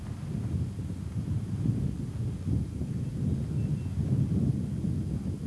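Wind buffeting the camcorder's microphone: a loud, gusty low rumble that rises and falls throughout.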